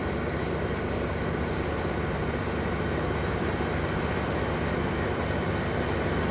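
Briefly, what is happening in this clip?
CFR class 060-DA diesel-electric locomotive's Sulzer 12LDA28 engine running steadily, a low even drone that grows slightly louder.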